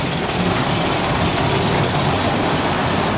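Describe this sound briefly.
Big Thunder Mountain Railroad's mine-train roller coaster running steadily along its steel track, heard from on board as a continuous, even wheel-and-track noise.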